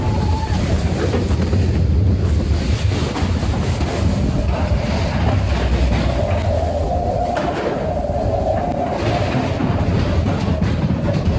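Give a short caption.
Matterhorn Bobsleds coaster car running along its tubular steel track, a loud continuous rumble.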